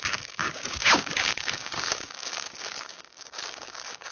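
A Ritz cracker packet's wrapper crinkling and tearing as it is pulled open, with its loudest rip about a second in.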